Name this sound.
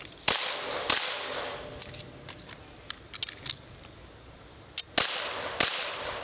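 pistol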